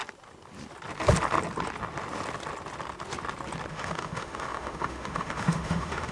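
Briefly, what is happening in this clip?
Bobsleigh sliding on an ice track, heard from on board.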